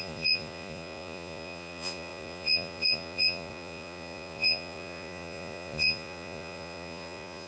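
Laser cutter's control panel beeping on key presses while the head is jogged in small steps to line up a corner: seven short, high beeps, some in quick runs of two or three, over a steady machine hum.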